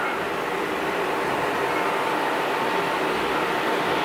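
Steady background hiss of room noise with a faint steady hum-tone, and no clanks or other distinct events.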